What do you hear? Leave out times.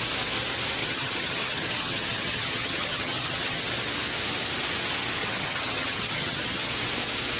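Steady, even hiss, strongest in the highest pitches, with a faint low hum underneath and no distinct events.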